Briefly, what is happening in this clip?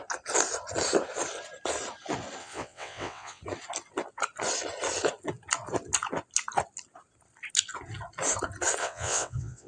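A person chewing and biting mouthfuls of mutton curry with dhido, close up, with many quick, irregular clicks from the mouth.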